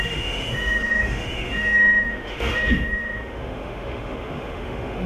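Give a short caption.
Hyundai Rotem metro train at a station.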